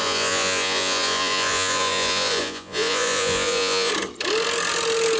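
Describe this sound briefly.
Badland 2000 lb electric winch motor whining as it pulls the cable tight against a heavy load, run in about nine bursts by remote, the pitch sagging in several runs as it strains. The winch is being pushed to its maximum pull.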